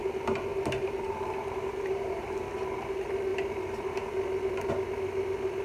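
KitchenAid stand mixer motor running steadily with a constant hum, turning the fruit and vegetable strainer attachment's auger. A few light clicks and knocks come from the plastic plunger being handled at the hopper.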